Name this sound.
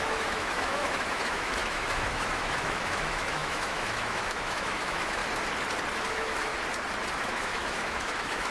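audience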